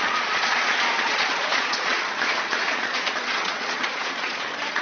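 Crowd applauding, a dense, steady clapping that begins to ease off near the end.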